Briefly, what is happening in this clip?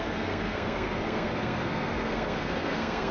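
Siemens C651 metro train braking to a stop at an underground platform.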